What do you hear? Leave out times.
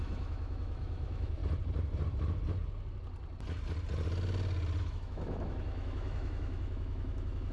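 Honda NC750XD's 745 cc parallel-twin engine running at low speed, its pitch rising and falling as the bike is ridden slowly.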